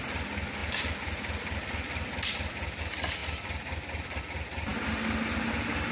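Truck diesel engine idling with an even low chugging, with a few short sharp knocks over it around the middle. A low steady hum joins in near the end.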